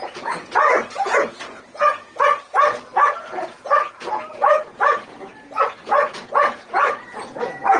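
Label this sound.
dog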